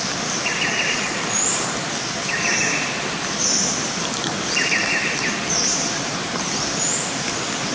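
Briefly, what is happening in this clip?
Forest ambience of small creatures calling.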